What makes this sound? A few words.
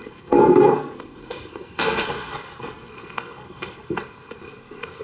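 dishes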